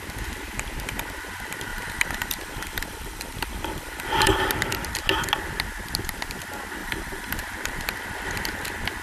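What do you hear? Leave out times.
Wind noise on the microphone of a tandem paraglider's boom-mounted action camera in flight: a steady rush with rapid light crackling, and a few sharp knocks.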